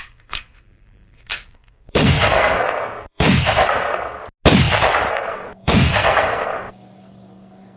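Three sharp clicks, then four gunshots about 1.2 seconds apart, each ringing out and fading over about a second. The shots stop suddenly, leaving only a faint steady hum.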